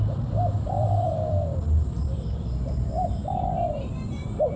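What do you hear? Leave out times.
Spotted dove cooing.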